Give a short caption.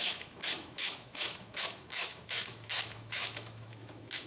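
Socket ratchet wrench clicking as a bolt is turned.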